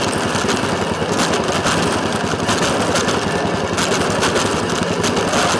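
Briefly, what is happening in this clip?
Railroad speeder (track motorcar) running along the rails: its small engine gives a fast, steady clatter that does not let up.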